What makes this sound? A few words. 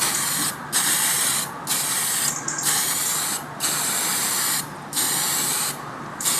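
spray can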